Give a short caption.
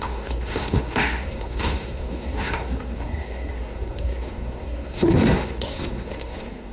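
Steel transmission gears and shafts of a Honda CB450 engine clinking and clanking against the aluminium crankcase as they are lifted out by hand.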